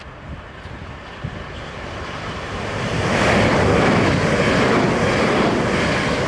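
Passenger train approaching and passing through the station at speed on the near track: a rising rumble that becomes a loud, steady rush of wheels and air about two and a half seconds in, with wind buffeting the microphone.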